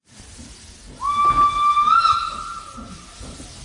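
A steam locomotive's whistle gives one blast of about two seconds, starting just over a second in, its pitch stepping up slightly midway before it fades. It sounds over the steady running noise of the train.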